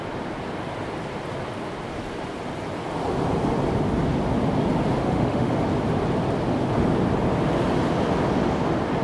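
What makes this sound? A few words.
ocean waves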